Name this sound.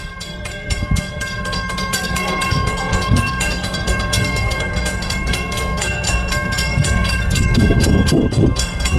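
train horn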